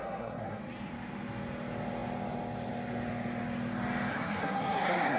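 DHC-2 Beaver's big-block V8 (TRACE Engines conversion) driving its propeller on a low flyby. The engine note is steady in pitch and grows steadily louder as the plane approaches.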